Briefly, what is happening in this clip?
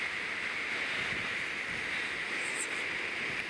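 Ocean surf breaking and washing over a cobble beach and rocks, a continuous rushing with wind buffeting the microphone.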